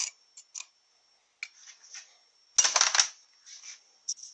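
Light metallic clicks and clinks from steel Powerglide transmission parts, the output shaft and drum, being handled and fitted together over a metal tray, with a burst of louder clanks about three seconds in.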